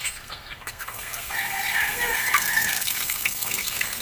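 Tap water running onto a chicken as it is bathed, starting about a second in, with a drawn-out high call from the chicken over the water in the middle.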